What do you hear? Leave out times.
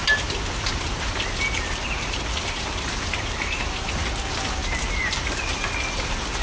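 Steady rain falling.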